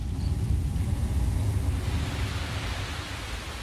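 Sea waves breaking against rock: a deep rumble with a rushing wash that swells over the first second or so and then slowly eases off.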